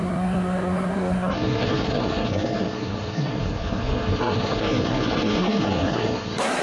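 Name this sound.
water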